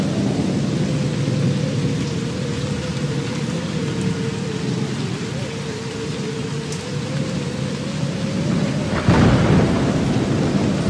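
Backing soundtrack of a steady rushing noise and low rumble under a held drone note, with a sudden loud burst about nine seconds in.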